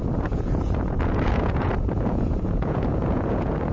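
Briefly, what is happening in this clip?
Wind buffeting the microphone over the steady running and road noise of a moving motorbike.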